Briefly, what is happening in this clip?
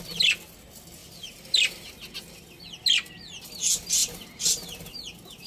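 A flock of budgerigars chirping and chattering, a continuous high twittering broken by clusters of louder, sharp chirps.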